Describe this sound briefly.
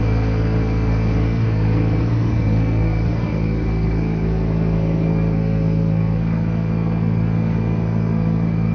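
Moffett M4 truck-mounted forklift's diesel engine running as the machine is driven and manoeuvred. The engine speed rises and falls a few times in the first two-thirds.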